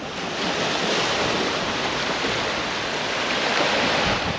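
Sea waves washing onto the shore in a steady rush of surf, swelling about a third of a second in.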